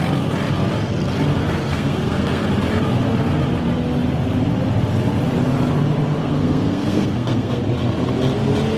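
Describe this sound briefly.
Many demolition derby cars' engines revving at once, their pitches overlapping and rising and falling as the drivers accelerate and back off, with a few sharp knocks of cars colliding.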